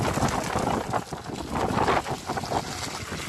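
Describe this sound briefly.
Racing quad (ATV) engine revving hard on a dirt track, its pitch rising and falling as the rider works the throttle through a turn.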